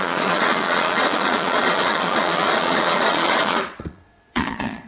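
Handheld gas blowtorch burning with a steady hiss, its flame played against a galvanized steel bucket; it cuts off about four seconds in, and two short knocks follow near the end.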